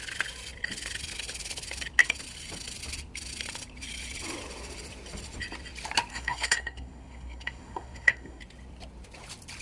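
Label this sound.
brush scrubbing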